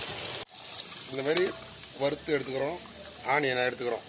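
Sliced onions deep-frying in a kadai of hot oil, a steady sizzle; after a sudden cut just over half a second in, the sizzle goes on fainter while a person's voice speaks in three short stretches.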